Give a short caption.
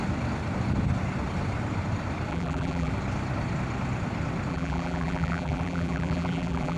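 Diesel engine of a Hino coach bus running steadily as the bus moves past close by.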